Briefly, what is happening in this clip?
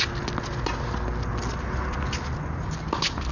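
Tennis rally: sharp pops of racket strings striking the ball and of the ball bouncing on the court, about a dozen in all.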